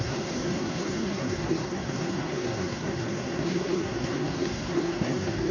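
Steady room tone: an even background hiss with a faint constant hum.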